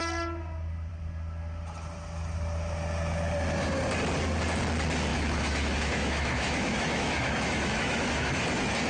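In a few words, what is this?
passenger train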